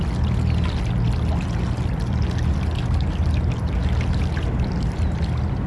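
Mallard ducks splashing in the water as they bathe, small irregular splashes over a steady low rumble.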